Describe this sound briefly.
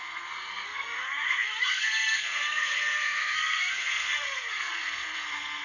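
Motorcycle engine revving.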